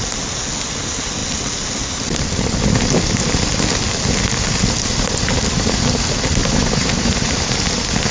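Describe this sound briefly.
Firewood burning in an open-fronted metal drum stove.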